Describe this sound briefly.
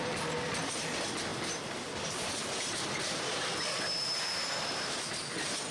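Railway wheels rolling close by over a bolted rail joint with fishplates: a loud, steady rolling grind with repeated clacks as the wheels cross the gap in the running surface.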